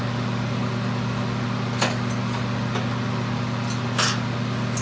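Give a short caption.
Steady electric fan hum, with a few faint clicks and knocks scattered through it.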